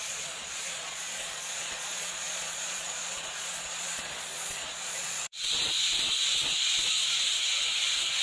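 Electric angle grinder with a flap disc running against the steel head of a small claw hammer, a steady hissing grind with a low motor hum under it. About two-thirds of the way through it cuts out for an instant and comes back louder.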